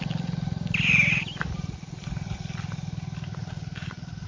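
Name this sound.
rumble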